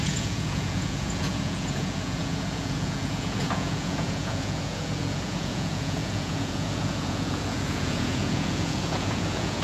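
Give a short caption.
Komatsu PC200 hydraulic excavator's diesel engine running under load as the machine crawls on its steel tracks.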